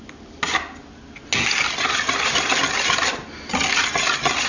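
Wire whisk beating a runny batter in a bowl: a quick metallic clattering of the wires against the bowl that starts about one and a half seconds in, pauses briefly after three seconds, then carries on.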